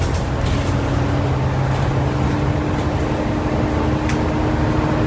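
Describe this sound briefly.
Volvo B7TL double-decker bus's six-cylinder diesel and ZF automatic gearbox running as the bus drives along, heard from inside the passenger saloon. The engine note steps and shifts in pitch a few times.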